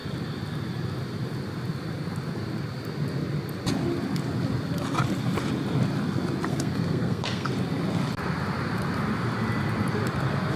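Wood fire burning in a fire stand: a steady low rush of flames with a few sharp pops from the burning wood, around four, five and seven seconds in. A brighter hiss joins the rush about eight seconds in.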